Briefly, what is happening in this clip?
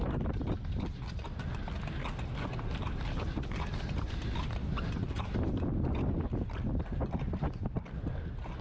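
Long-track speed skates at full sprint on the ice.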